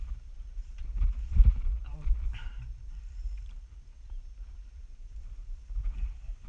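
Wind buffeting the microphone and a folding bicycle rattling as it rolls downhill over bumpy grass, an uneven low rumble that is loudest about one and a half seconds in.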